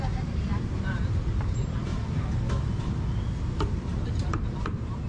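Busy street-market ambience: a steady low rumble of road traffic with voices, and occasional sharp clicks and clinks every second or so.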